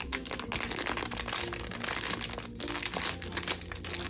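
Foil blind-bag packet crinkling and crackling in the hands as it is torn open, with many small irregular crackles.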